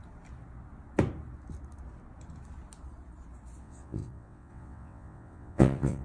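Sharp plastic knocks and clicks from a Copic marker being handled at the desk: one a little under one and a half seconds in, a softer one past the middle, and the loudest, a quick cluster of clicks, near the end.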